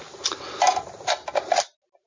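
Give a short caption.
Brass rifle cartridges and a rifle magazine being handled.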